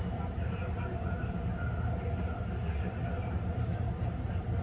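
BART Fleet of the Future train running at speed, heard from inside the car behind the cab: a steady low rumble of wheels on rail.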